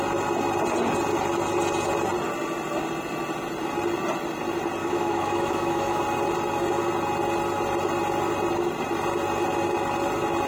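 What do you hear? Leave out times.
JCB backhoe loader's diesel engine running steadily as it works the backhoe arm.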